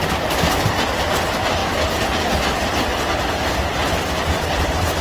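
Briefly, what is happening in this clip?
Large-scale model train, a model Krokodil electric locomotive hauling boxcars, running steadily along the track. Its wheels make a fast clicking over the rails, over a low running hum.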